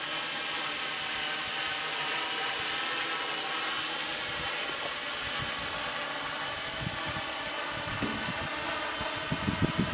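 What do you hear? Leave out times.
Quadcopter's four electric motors and propellers whining as it hovers, the pitch drifting up and down as the flight controller works the throttle.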